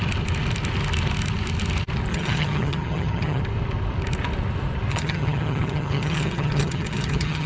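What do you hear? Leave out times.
Bicycle tyres crunching steadily over a crushed-limestone trail, with wind rumbling on the microphone.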